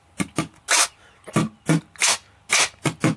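A quick, irregular run of about ten sharp pops or hits with short silences between them.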